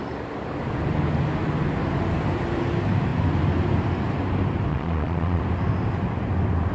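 Road traffic on a nearby street: a steady low rumble of passing vehicles that grows louder about half a second in and holds.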